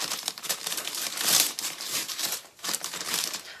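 Mailer bag crinkling and rustling as it is pulled and torn open by hand, loudest about one and a half seconds in.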